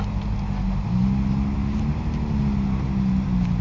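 A low, steady engine hum that comes in about a second in, swells slightly in the middle and eases off, over a low rumble of wind on the microphone.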